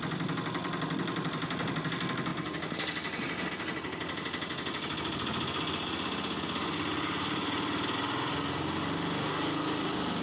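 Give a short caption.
Imitation engine sound for a toy auto-rickshaw being driven along: a steady, rapid putter that wavers a little in pitch.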